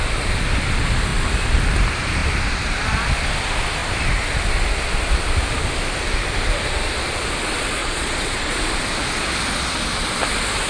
DaJia Riverside Park, Taipei City - walking in the Park
walking in the Park, Pedestrian, Traffic Sound, A lot of people riding bicycles through, Fountain
Binaural recordings, ( Proposal to turn up the volume )
Zoom H4n+ Soundman OKM II
Taipei City, Taiwan, 16 February 2014